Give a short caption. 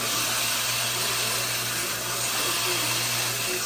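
Drill press running steadily as its bit is fed down into a bowling ball to bore a finger hole. The motor gives a steady low hum under an even cutting noise.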